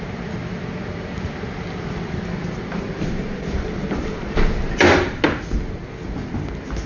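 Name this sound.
knock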